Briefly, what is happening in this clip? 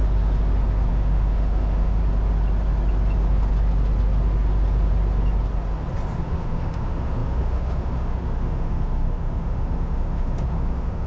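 Diesel engine and road noise of a MAN TGX semi truck under way, heard from the driver's cab.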